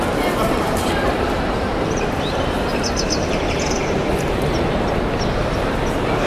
ambience of the galleria, tourists, a chirping bird i couldn locate, could be coming from a speaker
Milan, Italy